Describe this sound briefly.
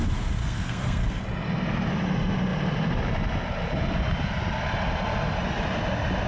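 LS MT342 compact tractor's diesel engine running steadily under load while working snow, its pitch rising and falling a little.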